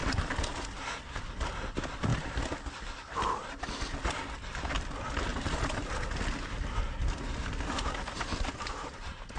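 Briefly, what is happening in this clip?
Santa Cruz Megatower V2 mountain bike descending a rough rock section: tyres rumbling and crunching over rock, with frequent knocks and rattles from the bike as it takes the hits.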